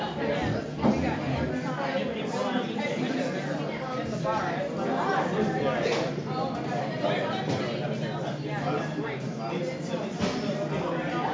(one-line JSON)
{"title": "The Albatros pub - Berkeley", "date": "2010-11-18 18:10:00", "description": "The Albatros pub in Berkeley", "latitude": "37.87", "longitude": "-122.29", "altitude": "15", "timezone": "America/Los_Angeles"}